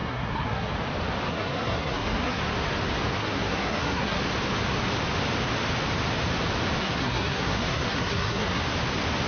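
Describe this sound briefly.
Mountain stream of milky glacial meltwater rushing steadily over a boulder bed, an even full rushing noise.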